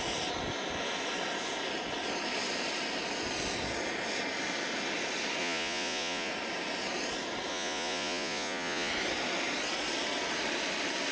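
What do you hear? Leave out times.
Propane torch burning steadily, a continuous rush of flame as it chars a carved wooden morel mushroom black.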